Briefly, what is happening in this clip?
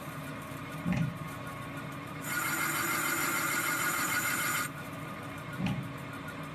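Lathe boring out a BMW N54 turbocharger's cast-aluminium compressor housing.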